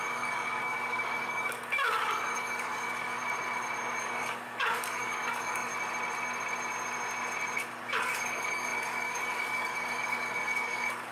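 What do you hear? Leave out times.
Manual engine lathe running at about 275 RPM while a 1 3/16-inch high-speed steel Morse taper shank drill bores into 6061-T6 aluminum: a steady whine from the machine under the cutting noise.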